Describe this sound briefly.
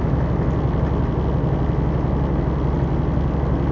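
Steady low drone of a semi-truck's engine and road noise heard inside the cab at highway speed, with a few faint ticks or rattles.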